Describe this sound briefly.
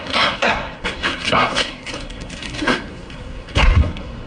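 Irregular metal clinks and clanks of tire-changing tools knocking against the steel rim of a tractor rear wheel while the 16.9-30 tire is worked, some ringing briefly.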